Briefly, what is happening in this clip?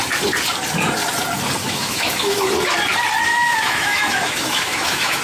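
Rooster crowing.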